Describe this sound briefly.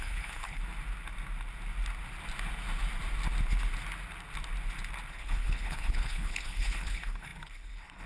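Wind buffeting a helmet camera's microphone over the hiss and crunch of mountain bike tyres on a wet dirt and gravel trail.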